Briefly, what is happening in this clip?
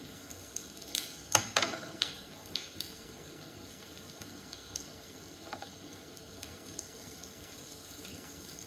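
Food sizzling in oil in a frying pan, with a wooden spatula scraping and knocking against the pan now and then.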